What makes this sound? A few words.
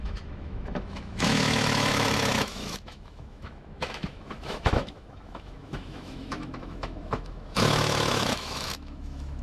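electric screwdriver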